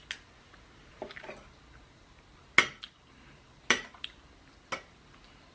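A metal spoon clinking against a small bowl while food is scooped out: four or five sharp taps a second or so apart, the loudest just before and just after the middle.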